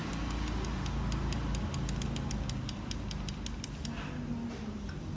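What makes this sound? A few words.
toy tank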